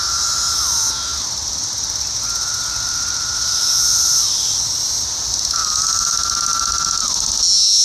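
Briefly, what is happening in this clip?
Brood X periodical cicadas (Magicicada) calling.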